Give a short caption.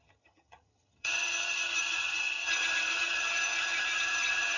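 A hand chisel scrapes and cuts into a wooden block in short, irregular strokes.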